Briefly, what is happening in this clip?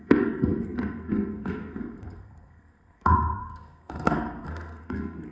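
Dry chalk being bitten and chewed.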